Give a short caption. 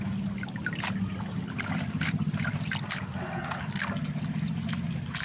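Water trickling and splashing through a perforated plastic basket of giant gourami fry dipped in a tub of water, with many sharp little taps and splashes throughout.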